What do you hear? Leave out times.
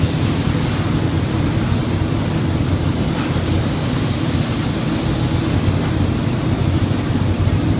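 Gravity-feed paint spray gun hissing steadily as it sprays a car body panel, over a low steady drone.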